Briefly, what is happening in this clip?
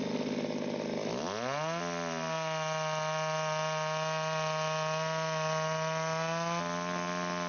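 Chainsaw cutting through thick wooden scaffold boards. Under load it runs with a rough, noisy sound of chain chewing wood.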